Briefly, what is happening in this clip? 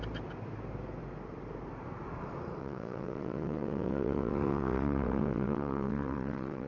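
Street traffic heard from a moving bicycle at night.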